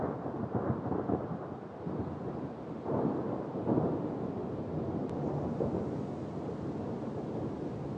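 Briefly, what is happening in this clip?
Thunder.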